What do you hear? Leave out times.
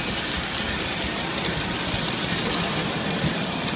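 G scale model trains running on their track: a steady rattling rumble with a patter of many small, uneven clicks.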